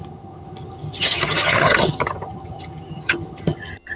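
A page of a large picture book being turned: a paper rustle about a second in, lasting about a second, followed by a few light clicks as the book is handled.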